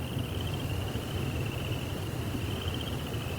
A coyote yelling when a plane is passing by, during the night, in the Tall Grass Prairie. Some cricket are singing too. Sound recorded by a MS setup Schoeps CCM41+CCM8 Sound Devices 788T recorder with CL8 MS is encoded in STEREO Left-Right recorded in may 2013 in Oklahoma, USA.